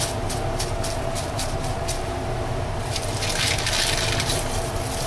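Bubble wrap and plastic sheeting crinkling as gloved hands handle it: scattered light crackles at first, then a louder burst of rustling about two and a half seconds in as a sheet is lifted.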